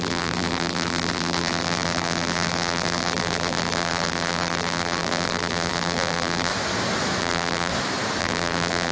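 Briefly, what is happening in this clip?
Muddy floodwater from a cloudburst rushing through the streets as a flash-flood torrent, a steady, unbroken rush of water.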